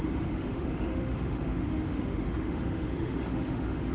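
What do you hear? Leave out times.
Steady roar inside an airliner cabin during the descent to landing: jet engine and airflow noise, heaviest in the low end, with a faint steady hum running through it.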